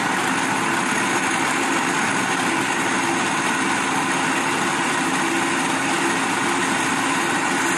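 Kenwood food processor motor running steadily, its blade chopping bread slices and garlic cloves into crumbs.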